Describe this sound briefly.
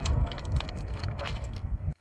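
Footsteps crunching on gravel and track ballast, with wind rumbling on the microphone.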